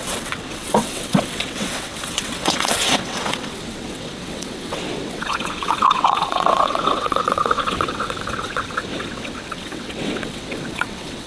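Tea pouring from a ceramic teapot into a glass mug, a trickling stream that starts about halfway through and runs for a few seconds as the glass fills. It is preceded by a few light knocks.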